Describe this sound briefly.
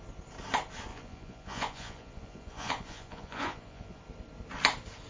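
Kitchen knife cutting through raw potato slices into chips and knocking on a plastic chopping board.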